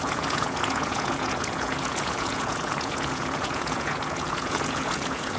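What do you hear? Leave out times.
Pan of green beans, potatoes and ham hock in broth bubbling steadily at a simmer, over a faint low hum.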